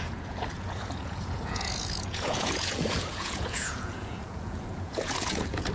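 A hooked fish splashing at the water's surface beside a kayak as it is brought in, in two bursts, about two seconds in and again about four and a half seconds in, over a steady rumble of wind on the microphone.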